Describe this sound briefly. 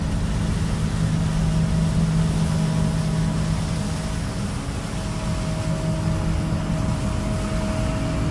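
John Deere combine harvester running steadily while harvesting wheat: a constant engine and threshing-machinery drone.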